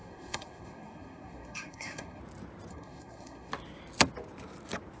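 Plastic windshield-side trim on a Ford Fiesta air cowl being worked loose by hand: a few scattered small clicks and creaks, with one sharp snap a little past three and a half seconds in as a clip lets go.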